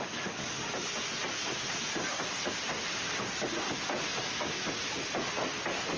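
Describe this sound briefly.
Train wheels clattering over the rail joints in a loud, steady rush of track noise.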